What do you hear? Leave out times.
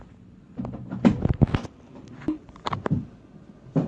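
Irregular rustles and clicks of soft towels being handled.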